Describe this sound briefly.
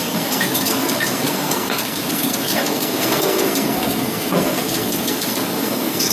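Steel bearing cup clinking and knocking against a metal pan of cleaning oil as it is turned and washed by hand, with a few sharp clinks over steady background noise.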